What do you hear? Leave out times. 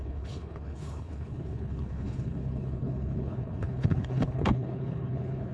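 Diesel engine hum of a 2003 Neoplan AN459 articulated transit bus with a Caterpillar C9 engine, heard inside the bus cabin.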